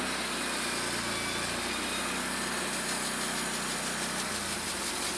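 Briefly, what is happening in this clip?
Wood-Mizer LX150 portable band sawmill running steadily as its blade takes a flattening pass across the tops of upright log rounds.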